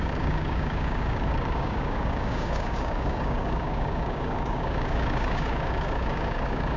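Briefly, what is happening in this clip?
Fire truck's diesel engine running steadily, a deep continuous drone with a thin, steady high whine over it.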